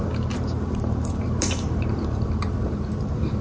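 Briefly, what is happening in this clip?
A person chewing a mouthful of White Castle cheeseburger slider with the mouth closed: faint soft clicks and smacks over a steady low hum.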